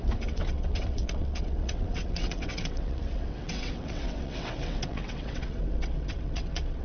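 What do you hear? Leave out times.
2002 Chevy Avalanche's 5.3L Vortec V8 running still cold after sitting two weeks in freezing weather, heard as a steady low rumble inside the cab while the truck creeps along, with scattered sharp clicks and crackles throughout.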